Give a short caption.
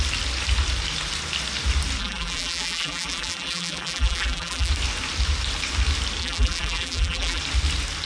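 Tilapia fish with sliced onions and green pepper frying in hot oil in a frying pan: a steady sizzle with fine crackling spits.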